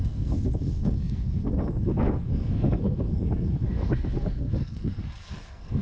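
Wind buffeting the microphone with a heavy low rumble, and footsteps through dry grass making irregular soft knocks and rustles; the wind eases a little near the end.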